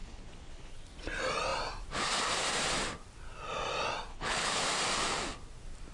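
A person drawing in breath and then blowing long and hard into a smouldering tinder nest, twice, to coax the ember into flame.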